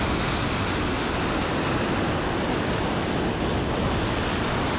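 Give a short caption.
Heavy surf breaking and washing on the shore, with strong wind buffeting the microphone in a loud, steady rumble.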